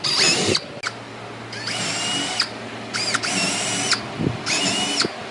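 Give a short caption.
Power drill boring holes into a pine board in short bursts, about fifteen of them.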